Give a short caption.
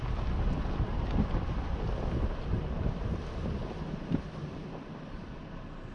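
Wind buffeting the microphone over the low rumble of a 2020 Toyota 4Runner TRD Off Road driving slowly down a dirt trail.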